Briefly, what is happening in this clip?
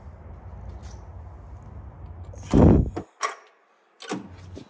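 The driver's door of a 1981 Chevrolet Camaro is unlatched and swung open.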